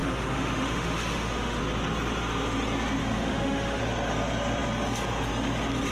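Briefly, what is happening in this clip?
Mini excavator's engine running steadily under load while its hydraulic Kusakargon brush-mulcher head spins and shreds tangled vines and branches.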